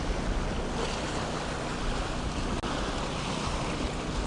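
Waves surging and splashing against the jetty's granite boulders, a steady wash of surf, with wind buffeting the microphone.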